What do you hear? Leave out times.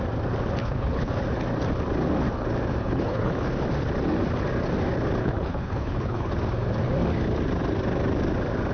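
Dirt bike engine running under load while being ridden, a loud, steady noise without breaks.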